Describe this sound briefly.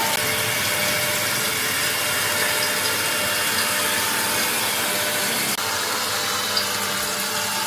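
Water-cooled stone edge-cutting machine running steadily, its motor-driven blade cutting along the edge of a clamped stone slab under a water spray: an even noise with a faint whine.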